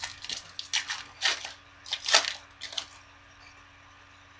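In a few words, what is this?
card pack wrapper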